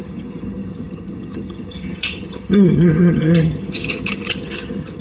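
Small plastic takeout containers being handled on the table: one sharp click about one and a half seconds in, then a run of quick light clicks and crinkles near the end as a plastic sauce cup is picked up.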